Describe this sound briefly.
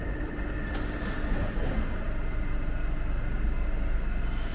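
Metro train standing at the platform with its doors open, giving a steady low rumble and hum along with the platform's echoing ambience.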